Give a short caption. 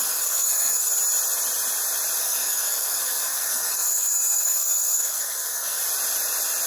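X-Carve desktop CNC router's spindle running at high speed as a 1/8-inch bit mills 2 mm aluminium sheet, a steady high hiss.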